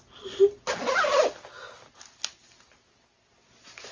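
A jacket zipper being pulled about a second in, with a few small clicks of clothing being handled. The sound then drops to dead silence near the end.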